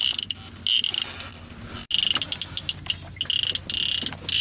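Accurate two-speed fishing reel clicking and ratcheting in short, irregular bursts as a large striped bass is cranked in on a bent rod, with a low steady hum underneath.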